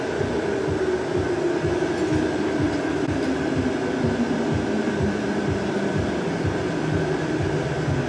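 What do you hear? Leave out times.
Glass studio machinery running with a steady mechanical rumble.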